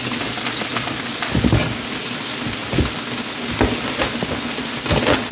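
Chef's knife chopping crisp cooked bacon on a plastic cutting board: a few irregular sharp knocks of the blade on the board, the loudest about three and a half seconds in, over a steady sizzle of food frying in a pan.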